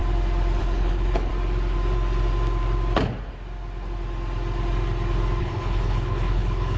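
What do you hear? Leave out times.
Power soft top of a 1999 Porsche 911 (996) Cabriolet raising and closing over a steady idle from its 3.4-litre flat-six.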